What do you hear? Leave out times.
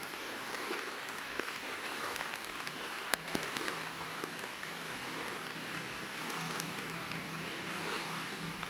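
Small lake waves lapping on a sandy shore with wind gusting.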